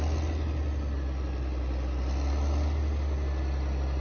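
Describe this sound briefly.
Caterpillar D7G-2 crawler bulldozer's diesel engine running.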